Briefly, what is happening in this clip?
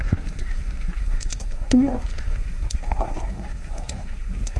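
Muffled underwater sound picked up by an action camera held below the surface of a murky river: a dull, steady low rumble of water against the camera.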